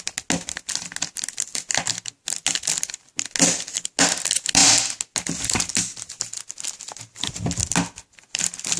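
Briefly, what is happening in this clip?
Clear plastic shrink wrap on a Blu-ray case crinkling and tearing as it is handled and peeled off. Scattered sharp crackles come first.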